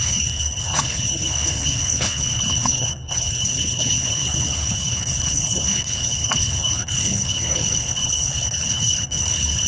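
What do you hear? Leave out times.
Steady, high-pitched insect drone held on two even tones, over a low background rumble with a few faint clicks.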